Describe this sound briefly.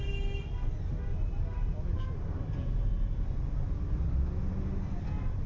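Steady low road and engine rumble of traffic heard from a moving vehicle.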